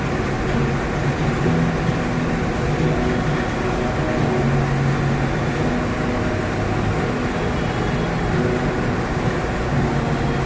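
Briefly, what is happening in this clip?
Steady indoor room hum and hiss, with faint low tones that come and go.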